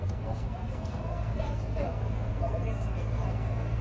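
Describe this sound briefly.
Volvo B9TL double-decker bus's six-cylinder diesel engine and drivetrain heard from inside the upper deck while the bus is under way, a steady low drone.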